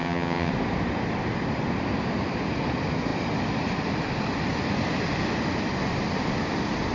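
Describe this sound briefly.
Steady wash of surf breaking on a shallow sandy beach, with wind rumbling on the microphone.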